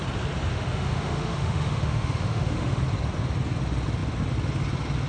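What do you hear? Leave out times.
Motorcycle riding through slow city traffic: a steady low rumble of engine and wind on the microphone.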